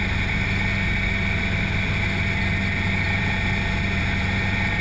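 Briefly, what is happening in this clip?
Helicopter in flight heard from inside the cabin: a steady mechanical drone with a high whine over it.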